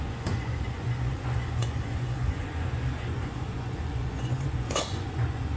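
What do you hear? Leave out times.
Kitchen sounds at a wok of stir-frying chicken and vegetables.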